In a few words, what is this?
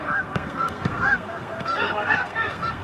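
goose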